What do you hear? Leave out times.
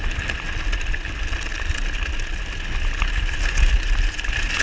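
Mountain bike running down a loose gravel track: tyres crunching over stones with scattered clicks and rattles from the bike, and heavy wind buffeting on the microphone.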